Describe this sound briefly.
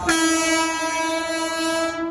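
Electric locomotive of the Ahmedabad–Mumbai Tejas Express sounding its air horn in three single-pitched blasts as it approaches the platform.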